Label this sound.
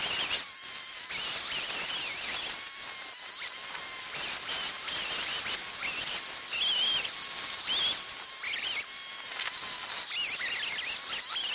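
chainsaw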